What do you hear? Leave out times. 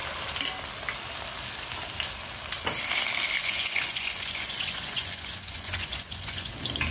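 Battered small shrimp fritters deep-frying in hot oil in an aluminium pot.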